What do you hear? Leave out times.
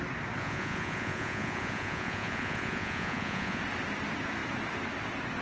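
Montreal Metro MR-73 rubber-tyred train running past the platform.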